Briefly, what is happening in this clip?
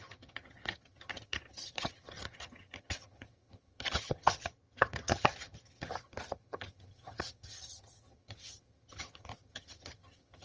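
A sheet of paper rustling and crinkling as hands fold it into a paper airplane and press the creases flat.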